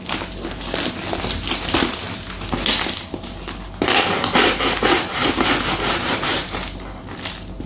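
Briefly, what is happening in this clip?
Black plastic mailer bag crinkling and rustling as it is handled and pulled open around a cardboard box, with irregular sharp crackles and some tearing of the plastic.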